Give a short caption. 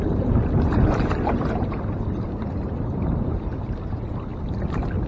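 Shoreline wind and water noise.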